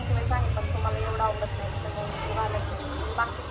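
A woman speaking in Marathi over a steady low rumble, with one brief sharp click about three seconds in.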